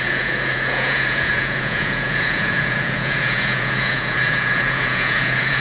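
CNC lathe running, its spindle spinning a metal bar stock workpiece for a pneumatic fitting, with a steady high whine over a steady low hum.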